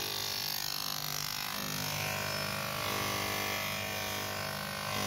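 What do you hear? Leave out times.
Electric bench motor running a buffing wheel, with a metal juicer part pressed against it: a steady motor hum under a hissing rub of the part on the wheel. The sound cuts off and comes back abruptly several times.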